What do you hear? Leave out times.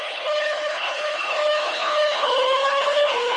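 Southeastern Class 465 Networker electric multiple unit pulling away, its traction inverters and motors whining in several tones at once.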